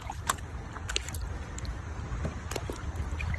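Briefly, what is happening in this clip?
Wading in a shallow, rocky creek: water sloshing and trickling around the feet, with scattered short knocks and a low rumble of wind on the phone's microphone.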